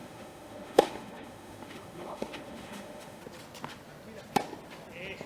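Tennis ball struck by rackets during a baseline rally, each hit a sharp pop. Two loud hits come about a second in and about four and a half seconds in, with fainter hits and bounces from the far end between them.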